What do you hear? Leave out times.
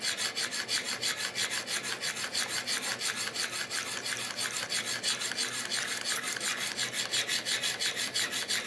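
Steel burnisher rubbing back and forth over the pivot of a Hamilton 992 third wheel as it turns in a Jacot tool, in quick, even strokes, one after another. The burnishing polishes scoring off the pivot to cut its friction.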